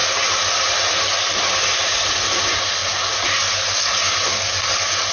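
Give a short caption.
Freshly grated onion sizzling as it fries in hot oil in a kadai, stirred with a silicone spatula.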